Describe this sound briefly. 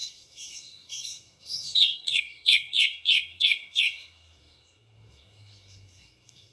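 Male greater green leafbird (cucak ijo) singing in phrases of quick high chips and whistled notes. The phrases include fast runs of five or six repeated sweeping notes, with short pauses between them.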